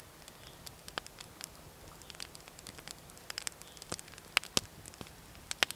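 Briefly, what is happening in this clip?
Wood fire crackling.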